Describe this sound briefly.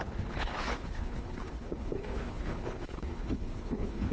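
Wind buffeting the microphone over a steady hum of honeybees from an open hive, with a few sharp clicks and knocks.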